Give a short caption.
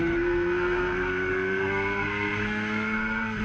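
Honda CBR600RR sportbike's inline-four engine pulling hard out of a corner, its pitch rising steadily as the bike accelerates at full throttle.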